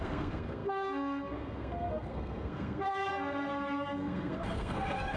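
A train's two-tone horn sounds high then low, twice, with the second low note held longer. It is heard over the rumble and clatter of a moving train, and more horn notes sound near the end.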